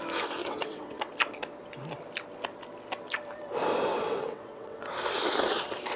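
Close-miked eating sounds: wet chewing with many sharp mouth clicks and smacks. There is a breathy burst about three and a half seconds in as he blows on hot food, and another longer airy burst about a second later.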